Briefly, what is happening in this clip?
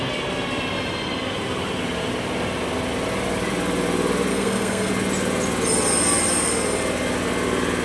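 Class 323 electric multiple unit drawing into the platform and slowing to a stop.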